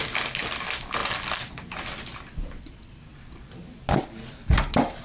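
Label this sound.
chewing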